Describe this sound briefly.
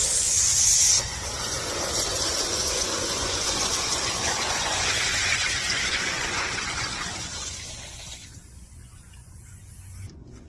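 Test water from a pressure-tested cast-iron drain stack gushing out around a deflating 4-inch test-ball plug.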